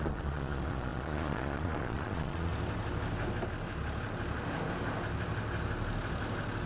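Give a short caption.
An engine idling steadily, a loud, low, even drone.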